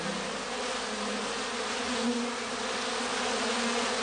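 Honeybees buzzing around an open hive box while its frames are lifted out: a steady hum that wavers slightly in pitch.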